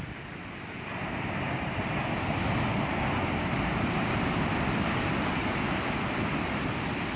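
Ocean surf breaking and washing over shore rocks: a steady rush of waves that grows louder about one and a half seconds in and stays loud.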